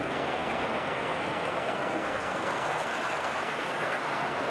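Garden-scale model train's coaches rolling past close by on the track: a steady rumble of wheels on rail.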